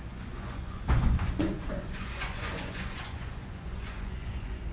Inside The Queens Library (main branch) "Quiet Room" designated for studying and reading.
NY, USA